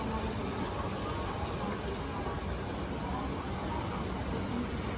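Escalator running: a steady low mechanical rumble with faint hum.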